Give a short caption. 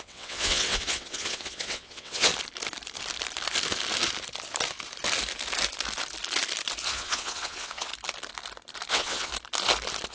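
Crinkly cellophane wrapping and plastic drill bags rustling and crackling as a bundle of diamond painting drill bags is unwrapped and handled.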